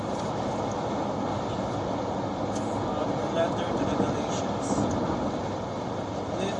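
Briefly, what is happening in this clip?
Several voices reciting psalm verses together in chant, too blurred for the words to come through, over a steady low background hum.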